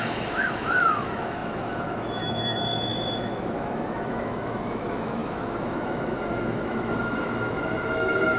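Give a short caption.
Kintetsu 9820 series electric train moving along the platform close by: steady rolling noise.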